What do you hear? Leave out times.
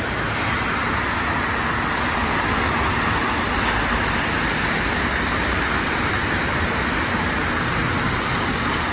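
City street traffic: a steady wash of passing vehicles' engines and tyres, with a constant low rumble underneath.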